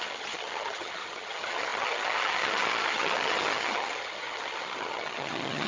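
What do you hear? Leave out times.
Small waves washing against a rocky shoreline.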